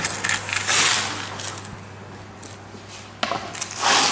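Baking paper rustling and crinkling as a freshly baked focaccia on a wooden peel is handled, in a few short bursts, the last and loudest near the end.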